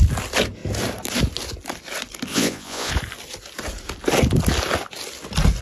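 Hands squeezing and stretching a large lump of glossy slime: irregular wet squelches and clicks, the loudest a deep squelch at the very start.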